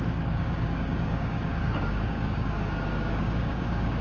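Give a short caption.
Tractor diesel engine running steadily.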